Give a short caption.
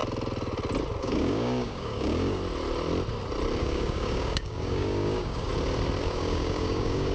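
KTM 530 EXC dirt bike's single-cylinder four-stroke engine, heard from beside the muffler.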